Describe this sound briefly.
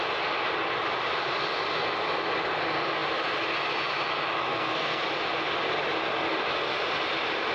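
Boeing 787's General Electric GEnx turbofan engines running at low taxi power as the airliner rolls by: a steady jet rush with a faint high whine, with no rise to takeoff thrust.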